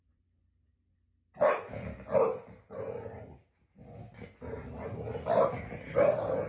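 A dog barking and growling in play. It starts about one and a half seconds in with a few short barks, then runs into a longer stretch of rapid growly barking.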